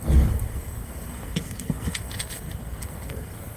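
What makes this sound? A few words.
utility knife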